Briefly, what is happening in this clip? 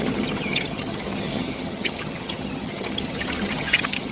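Eastern bluebirds bathing in a shallow bird bath: scattered splashes and wing flutters in the water, with a few short chirps, over a steady low background rumble.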